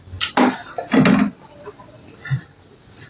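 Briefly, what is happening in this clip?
Metal spoon clicking and scraping against a dinner plate in scattered, irregular strokes.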